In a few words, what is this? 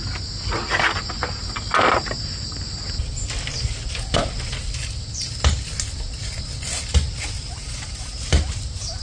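chopping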